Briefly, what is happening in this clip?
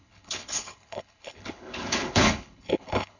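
Kitchen handling noises: about five separate knocks and clunks with quiet gaps between them.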